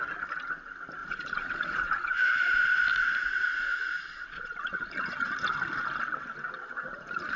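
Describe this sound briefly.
Scuba diver breathing through a regulator underwater.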